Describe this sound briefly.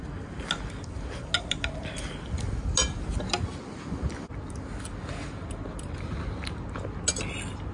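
Knife and fork clinking and scraping on a ceramic plate while a meal is cut and eaten, with scattered sharp clinks.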